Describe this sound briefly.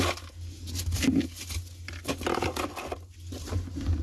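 Gloved hand digging into and scraping thick powdery frost in a deep freezer, crunching and rustling in irregular strokes with brief pauses.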